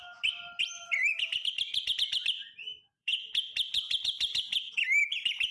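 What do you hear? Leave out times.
White-rumped shama (murai batu) singing hard, running through its repertoire: loud whistled phrases of rapid repeated notes, one after another with only brief pauses.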